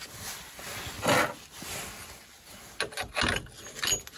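Steel washer and pulley being slid onto an alternator's shaft by hand: a scrape about a second in, then a cluster of metal clicks and clinks near the end as the pulley seats.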